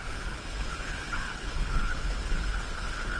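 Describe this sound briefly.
Low wind rumble on the camera microphone, with faint wavering high tones over it.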